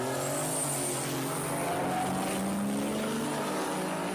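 Diesel school bus engines at full throttle in a drag race, the engine pitch climbing as the buses accelerate down the strip.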